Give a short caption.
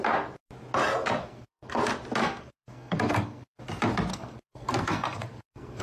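Plastic skincare bottles and jars set down one after another into clear acrylic drawer organizers.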